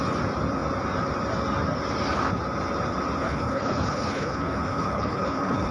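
Bus running along the road at speed, heard from inside the cabin: a steady engine and road rumble with a constant high whine over it.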